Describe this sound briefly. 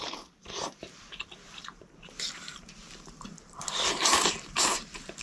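A person eating close to the microphone.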